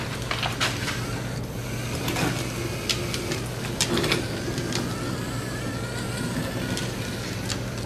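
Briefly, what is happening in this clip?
Small two-wheeled hobby robot's gear motors whirring in short spells as it turns and drives across a hardwood floor, over a steady hum.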